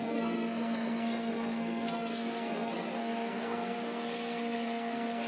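Fire truck engine running steadily at a constant speed while it works the turntable ladder and water pump, a steady hum over a hiss of background noise.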